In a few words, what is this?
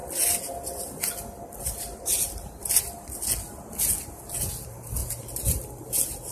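footsteps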